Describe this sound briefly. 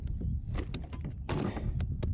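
A sea robin being unhooked by hand on a plastic sit-on-top kayak.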